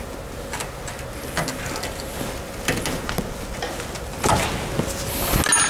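Hand tools clicking and scraping against the hose clamps and metal transmission cooler lines while the hoses are worked off. There are scattered light clicks, then two sharper metallic clicks near the end, the last with a brief ring.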